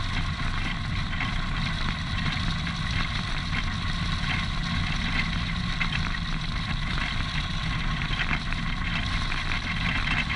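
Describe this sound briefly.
ATV engine running at a steady cruising speed, heard close up from the handlebars, over a steady rush of wind and tyre noise.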